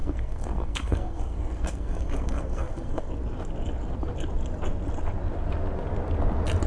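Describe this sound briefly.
A person chewing and crunching mouthfuls of a spicy rice-noodle salad with shrimp, close to the microphone, with many small crunches and mouth clicks.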